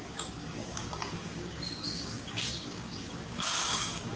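Long-tailed macaque eating soft fruit: faint, scattered wet clicks and smacks of chewing. A short, louder rustle comes about three and a half seconds in.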